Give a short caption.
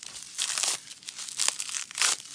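Plastic bubble-wrap packaging crinkling and tearing in short, irregular crackles as it is pulled off a clear phone case by hand.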